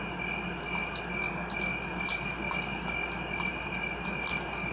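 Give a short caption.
Crickets chirping.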